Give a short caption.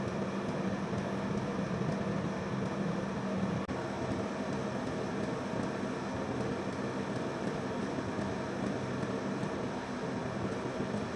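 Hydraulic forging press running with a steady motor-and-pump hum and a hiss while it squeezes a glowing steel billet.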